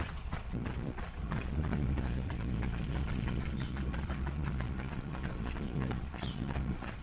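Running footsteps of several runners on a paved path: quick, irregular footfalls over a steady low rumble.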